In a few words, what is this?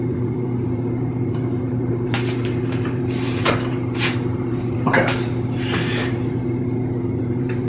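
hum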